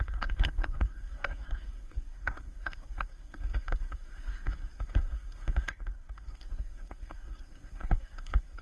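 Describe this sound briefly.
Mountain bike rattling and knocking over a rough forest singletrack, picked up by an action camera on the rider, with a steady low rumble of wind and tyres underneath.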